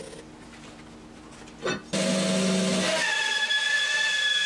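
A brief knock, then from about two seconds in a bandsaw running with a steady, high whine over a hiss.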